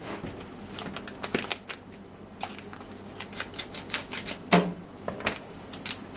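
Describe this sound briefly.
Plastic food packaging and a plastic container being handled on a kitchen counter: irregular clicks, crinkles and light knocks.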